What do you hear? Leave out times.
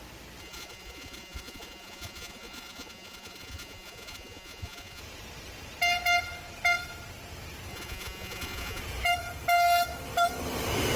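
Diesel train horn giving two short toots.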